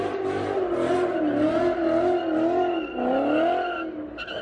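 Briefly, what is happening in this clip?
Ford Mustang doing a donut: its tyres squeal with a pitch that wavers up and down as the engine is revved hard.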